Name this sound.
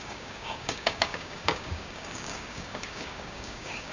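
kitten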